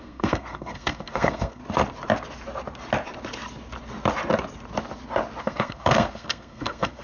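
Handling sounds of a smarTrike tricycle's plastic front wheel being pushed and fitted into the folded frame: irregular knocks and clicks of plastic against the frame with fabric rustling. The loudest knock comes about five and a half seconds in.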